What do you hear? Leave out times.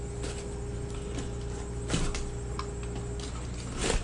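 Cardboard shipping case being opened and handled: flaps scraping and rubbing.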